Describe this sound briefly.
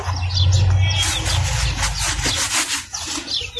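Hands rubbing and sifting dry powdered charcoal in a plastic tub, with a continuous gritty rustle and scraping as the dust and crumbs stream back down.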